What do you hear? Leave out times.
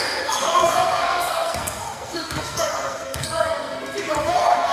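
A basketball dribbling and bouncing on a hardwood gym floor during a game, with voices of players and spectators throughout, echoing in a large hall.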